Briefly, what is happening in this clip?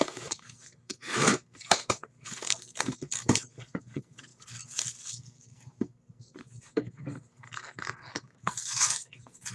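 Shrink wrap being slit with a box cutter and torn off a trading-card box: irregular crinkling, tearing and sharp clicks, with scrapes and knocks of a metal tin being handled. A steady low hum sits underneath.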